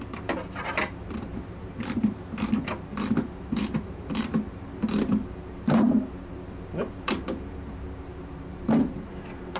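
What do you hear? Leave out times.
Wrench working a saddlebag mounting nut and bolt tight.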